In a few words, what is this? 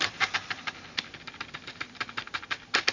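panting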